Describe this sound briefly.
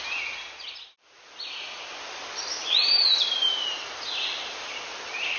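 Small birds chirping and whistling over faint outdoor background noise, in short repeated notes and falling slides.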